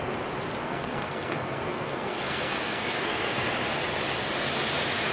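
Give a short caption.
Chicken, masala and tomatoes frying in a black iron kadhai with a steady sizzle.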